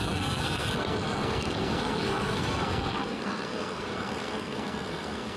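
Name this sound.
bicycle wind noise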